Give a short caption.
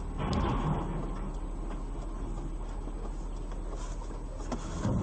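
Steady car road and engine noise.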